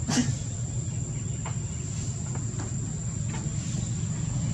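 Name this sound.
engine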